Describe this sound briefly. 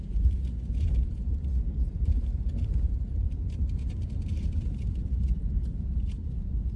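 Steady low rumble of a vehicle driving slowly, heard from inside the cabin, with faint scattered ticks over it.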